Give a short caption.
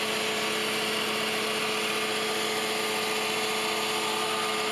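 Honda iGX700 EFI twin-cylinder engine of a truck-mount carpet cleaning machine running at a steady speed, a loud, even hum with a held tone in it.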